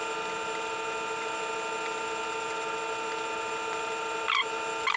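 Steady hum made of several fixed pitches, with two short sharp clicks near the end, about half a second apart.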